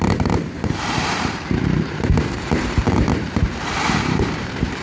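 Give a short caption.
Aerial fireworks going off in a display: a string of sharp bangs and booms, several in quick succession at times, with crackling bursts between them.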